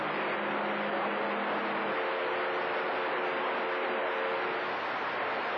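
CB radio receiver on channel 28 between skip transmissions: a steady rush of static, with faint steady low hum tones in it, one stopping about one and a half seconds in and a slightly higher one running from about one to four and a half seconds in.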